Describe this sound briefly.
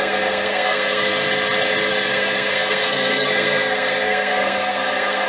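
Metal lathe running under power and cutting a thread into a steel shaft with a single-point tool. The machine's drive gives a steady whine, and a rougher cutting noise comes and goes in stretches.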